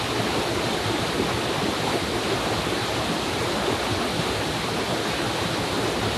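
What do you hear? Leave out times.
Small waterfall pouring into a rocky stream pool: a steady rush of falling and splashing water.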